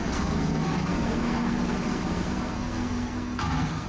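A steady low mechanical hum with a few held low tones, like building air handling, with a faint click just after the start and a louder knock near the end.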